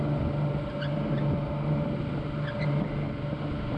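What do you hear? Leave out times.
A towboat's engine running steadily under load while it tows a disabled boat, a low even drone with the hiss of water and wind under it.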